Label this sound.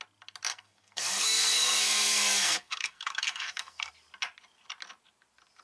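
drill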